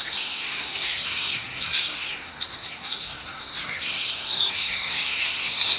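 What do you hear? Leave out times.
Many birds chirping together: a dense, continuous chorus of short, high, downward-sliding chirps that overlap one another.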